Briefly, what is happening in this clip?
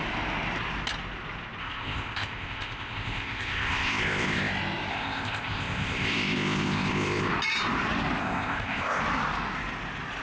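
Road traffic going by, several vehicles swelling past in turn with engine hum under the tyre noise, with a few sharp metal clinks from a cross lug wrench on the wheel nuts.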